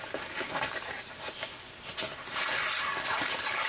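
Soft rustling of paper sticker sheets being leafed through by hand, with a few light ticks, quietest in the middle and a little louder near the end.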